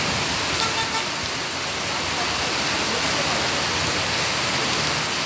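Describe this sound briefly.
Heavy monsoon rain pouring steadily onto a wet, flooded street, a continuous hiss.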